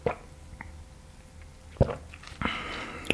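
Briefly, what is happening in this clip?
Close-miked mouth sounds of a man drinking cola from a glass mug: separate sharp gulping and swallowing clicks at uneven intervals.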